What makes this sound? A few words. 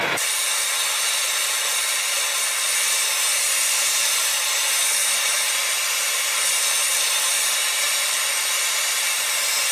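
gas torch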